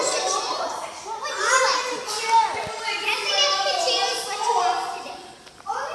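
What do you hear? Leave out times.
Children's voices: several kids talking and calling out excitedly over one another while they play.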